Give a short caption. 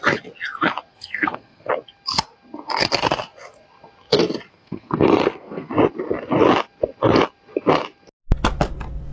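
Ice being bitten and chewed close to the microphone.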